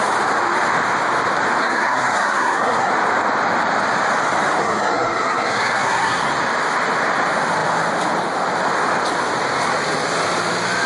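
Steady road traffic noise from cars on a busy city street, with a brief dip in level near the end.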